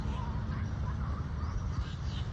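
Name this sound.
bird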